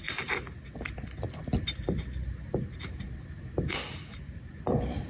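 Scattered small metallic clicks and taps from parts of a Hilti reciprocating saw being handled and fitted together during reassembly. Two sharper knocks come about three and a half and four and a half seconds in, the first with a brief ring.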